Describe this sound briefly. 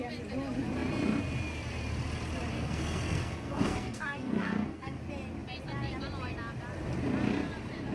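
Long-tail boat's engine running steadily under people talking close by.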